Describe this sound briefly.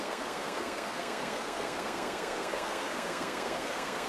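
River water rushing over rocks, a steady noise that grows gradually louder.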